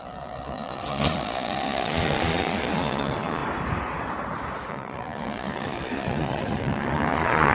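Norfolk Southern freight train approaching behind several diesel locomotives: a steady rumble that grows louder, loudest near the end. A single sharp click about a second in.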